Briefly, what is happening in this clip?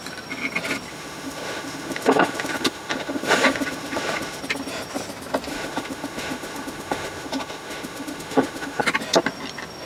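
Small wooden toy-plane parts and hand tools being handled on a wooden workbench: scattered clicks and knocks as pieces are picked up and set down.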